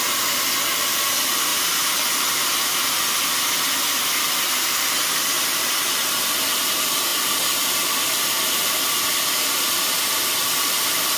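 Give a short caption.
A blower motor running with a steady, even hiss.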